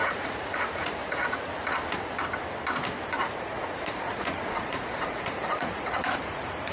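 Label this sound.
weaving knife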